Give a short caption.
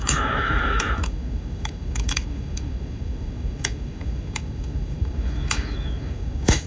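Small metal clicks and taps of Kizer Dukes folding-knife parts being worked into place by hand during reassembly.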